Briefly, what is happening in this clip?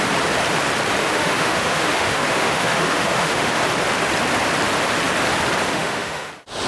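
Steady rushing of waterfalls and a stream pouring over rock.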